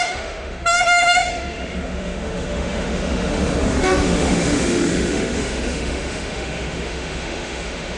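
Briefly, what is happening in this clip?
Freight train of tank wagons rolling through.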